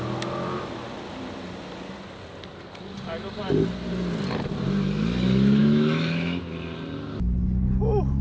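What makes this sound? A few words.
car engine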